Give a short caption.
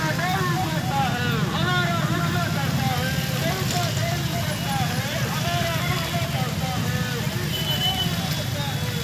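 Many motorcycles riding together in a procession, their engines making a steady, dense drone, with many overlapping voices shouting over them.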